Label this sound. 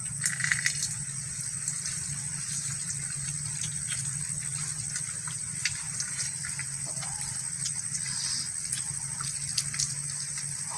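eel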